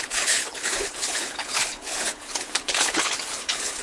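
A hand saw cutting through a block of farmed ice, with rasping back-and-forth strokes about two a second.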